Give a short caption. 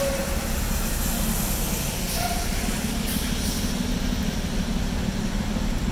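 City street traffic on wet pavement: a steady low engine hum from vehicles at an intersection.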